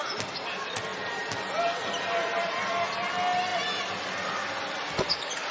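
A basketball bounced a few times on the hardwood court, the loudest bounce near the end: a free-throw shooter's dribbles before the shot. Underneath is the murmur of an arena crowd and voices.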